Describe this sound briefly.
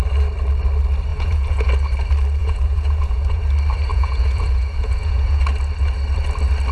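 Wind buffeting a GoPro Hero 4 action camera's microphone as a mountain bike rolls down a flagstone path: a loud, steady low rumble.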